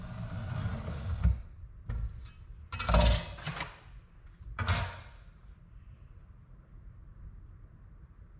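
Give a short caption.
A marking knife scored across a wooden slab along a square, with a speed square and a steel ruler set down and slid on the wood: a scatter of short scratchy strokes and light knocks. A low steady hum runs underneath.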